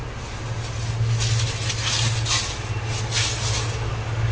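Paper towels rustling in several soft strokes as hands press them onto raw pork ribs to blot them dry, over a steady low hum.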